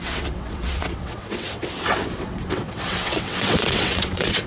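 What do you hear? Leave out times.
Fluffy slime pressed and pulled apart by hand, making rapid crackling, tearing pops.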